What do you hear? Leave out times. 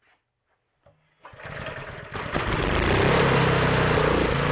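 Honda GX160 single-cylinder four-stroke engine rope-started without its recoil.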